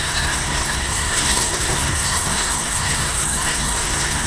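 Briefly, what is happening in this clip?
Sliced onion frying in a little oil in a small saucepan, a steady sizzle as it is stirred and browned for a tarka.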